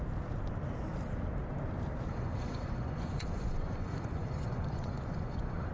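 Steady low wind rumble on the microphone with the slosh of water around a wading angler, and one sharp click about halfway through.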